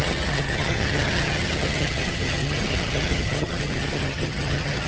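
Steady wind buffeting on the microphone of a moving motorbike, with the bike's running engine and road noise underneath.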